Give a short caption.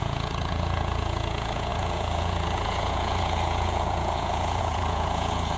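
Police helicopter flying in and descending to land, its rotor beating in a steady low pulse over the engine.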